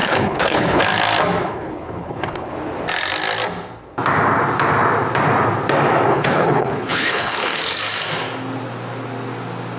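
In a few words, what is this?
power drill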